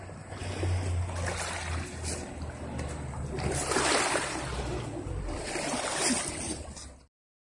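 Small waves washing over a pebble shore, with wind rumbling on the microphone. The wash swells twice in the middle, then the sound cuts off suddenly near the end.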